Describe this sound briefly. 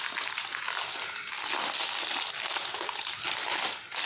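Clear plastic film wrapper crinkling and rustling irregularly as a pack of yellow sticky insect trap sheets is unwrapped and the stuck-together sheets are pulled apart, with a few sharper crackles.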